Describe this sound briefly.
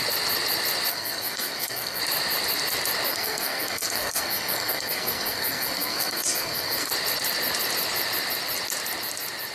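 Insects trilling steadily in a high, even chorus with fast, regular ticking above it, broken by a few sharp clicks.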